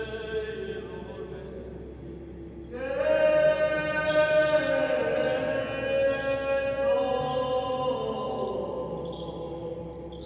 Jerusalem, Israel, Church of Holy Sepulcher - Chanting- Church of the Holy Sepulchre-2
A Zoom recording of the second part of the daily 17:00 pm chanting at the Church of the Holy Sepulchre, Christian Quarter of the Old City of Jerusalem
12 November 2021, 17:17